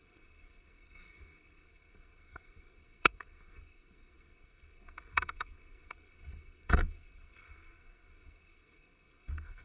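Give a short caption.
Climbing sounds picked up by a helmet-mounted camera: irregular scuffs, scrapes and knocks of hands and shoes on the holds and wall.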